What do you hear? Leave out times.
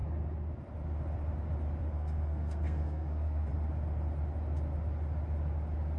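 Steady cabin noise of a Boeing 737-800 in flight: rushing airflow over a low drone from its CFM56-7B engines.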